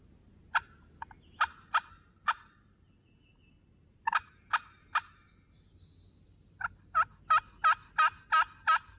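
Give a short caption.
Hand-held friction turkey call worked to imitate a hen's yelps, calling for a gobbler to answer: scattered single yelps and short runs of two to four sharp notes.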